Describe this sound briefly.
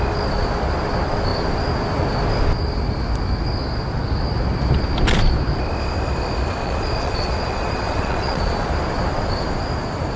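Steady road and engine noise of a car driving, with a thin high tone running throughout.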